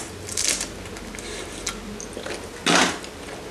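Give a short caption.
Scattered handling sounds of a glass bowl of sauce and raw seafood being moved about.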